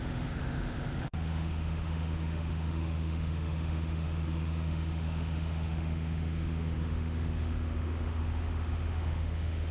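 Piper PA-28-160 Cherokee's four-cylinder Lycoming engine and propeller droning steadily in cruise, heard inside the cabin. The sound cuts out for an instant a little under one and a half seconds in, then carries on with a deeper, steadier hum.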